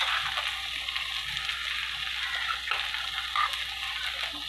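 Onion-tomato masala sizzling steadily in hot oil in a kadai, with a couple of short light clicks about three seconds in.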